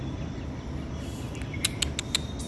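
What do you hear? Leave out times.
Steady low background rumble.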